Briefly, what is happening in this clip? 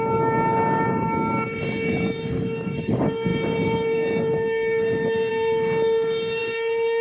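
Outdoor tornado warning siren sounding one long, steady, unbroken tone, its upper overtones fading in and out.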